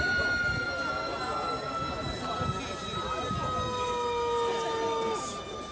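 Whistling rockets from a daytime fireworks battery. A long, high whistle with overtones slides slowly down in pitch and fades. Near the end, a second, lower whistle joins briefly and cuts off suddenly.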